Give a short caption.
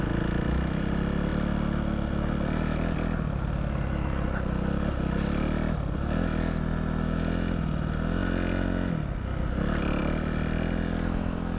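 Dirt bike engine running under way at a steady pace.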